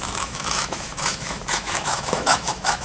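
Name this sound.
scissors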